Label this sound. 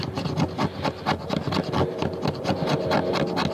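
wood scraping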